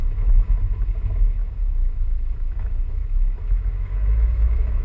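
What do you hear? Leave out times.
Four-wheel-drive vehicle driving off-road across a rough field, heard from inside the cabin as a steady low rumble of engine and tyres.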